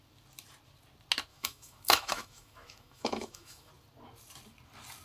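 Back housing of a Vivo Y53 phone being pried off its frame by hand: a handful of short, sharp clicks and snaps, the loudest a little past one and a half seconds in, with soft handling noise between them.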